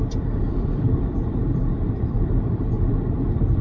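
Steady low road and tyre rumble inside the cabin of an XPeng G6 electric SUV at highway speed, with no engine note, and a faint brief click about a third of a second in.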